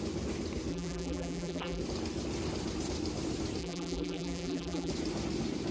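Steady low mechanical rumble of dairy barn machinery, with one short click about two seconds in.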